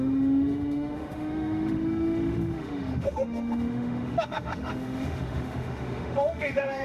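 A Toyota Mark II (JZX100) straight-six engine pulling under acceleration, heard from inside the cabin. Its note climbs steadily in pitch for about three seconds, then drops sharply and carries on at a lower pitch. Short spoken exclamations break in around the middle and near the end.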